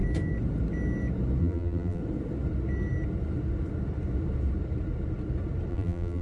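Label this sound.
vehicle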